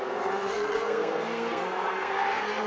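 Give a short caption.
Ferrari 488 and 458 Challenge race cars lapping the circuit, their V8 engines running loud and steady, the engine notes rising and falling in pitch and overlapping one another.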